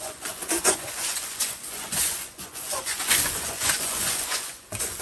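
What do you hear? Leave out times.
Plastic bubble wrap rustling and crinkling as it is pulled out of a cardboard box, in irregular crackly handfuls.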